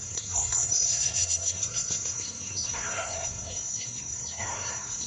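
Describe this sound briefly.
Caged nuri dora parrot calling.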